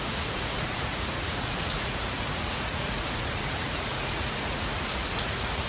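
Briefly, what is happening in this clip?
Steady rainstorm, the rain falling evenly.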